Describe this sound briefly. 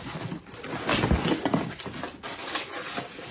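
A cardboard shipping box being cut and torn open: clear plastic wrap and tape ripped, cardboard flaps pulled back and plastic packing bags crinkling.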